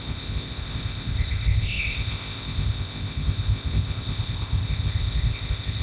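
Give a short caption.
Dawn chorus of tropical insects.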